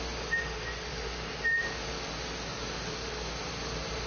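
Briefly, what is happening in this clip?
Glassblowing bench torch burning with a steady hiss, with a steady hum beneath it and a few very short high chirps.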